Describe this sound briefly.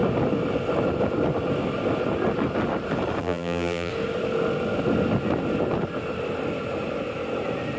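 Motorbike riding at a steady speed: its engine hums evenly under a steady rush of wind and road noise.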